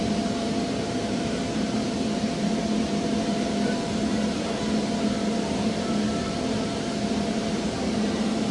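A steady mechanical drone with a low, even hum and a fainter higher tone over it, the sound of a fan or air-handling machine running.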